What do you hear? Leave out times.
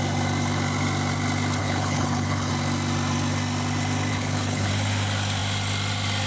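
Farm tractor's diesel engine running steadily, heard from the driver's seat.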